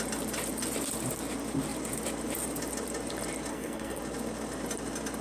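Pot of chicken soup broth simmering on the stove, a steady hiss with an irregular patter of small bubbling pops.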